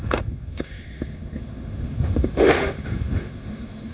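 Close handling noise with a few small clicks over a low rumble, and one short breath-like rush of noise near the middle. The chainsaw is not running.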